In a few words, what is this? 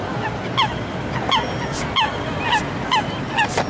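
honking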